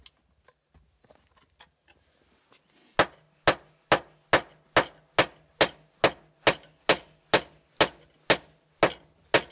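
Steady hammer blows on a hard object, a little over two a second, starting about three seconds in.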